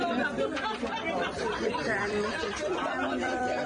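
A group of people talking over one another in lively conversation.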